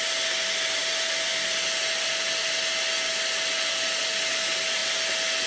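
Soldering fume extractor fan running: a steady whoosh of air with a faint steady whine.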